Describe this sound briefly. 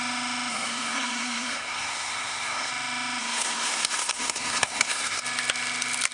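Hydraulic log splitter at work: its pump unit hums steadily, the tone shifting as the valve is worked, while the ram forces logs onto the wedge.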